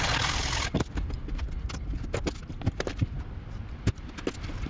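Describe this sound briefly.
Hand-held frame saw cutting a clear plexiglass sheet, in runs of quick back-and-forth strokes broken by short pauses.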